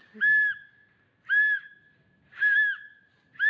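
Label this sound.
whistle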